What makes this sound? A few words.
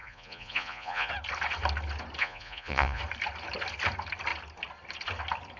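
river water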